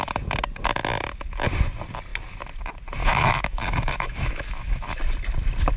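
Baitcasting reel being cranked as a hooked smallmouth bass is fought in, with many rapid clicks. The fish thrashes and splashes at the surface about two and a half seconds in.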